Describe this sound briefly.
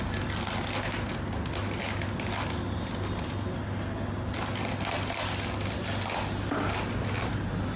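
A 3x3 Rubik's cube being turned quickly by hand, its plastic layers clicking and clacking in irregular runs, over a steady low hum.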